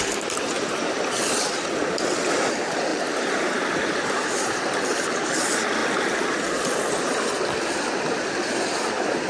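Small freestone mountain stream running over cobbles and gravel: a steady, even rush of water.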